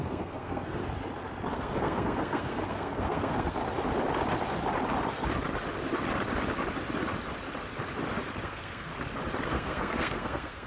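Wind buffeting the microphone on a moving vehicle, with road and engine noise underneath. A few sharp clicks come near the end.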